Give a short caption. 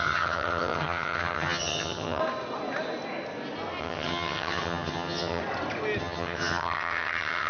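Sabre fencers' feet thudding and stamping on the piste during an exchange.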